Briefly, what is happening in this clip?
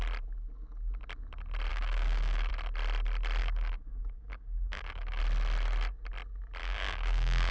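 Quad bike (ATV) engine running at low speed, a steady low drone, with a harsh rattling hiss on the rack-mounted camera's microphone that cuts in and out several times.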